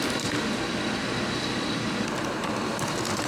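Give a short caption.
Typing on a computer keyboard: irregular key clicks over a steady background hiss.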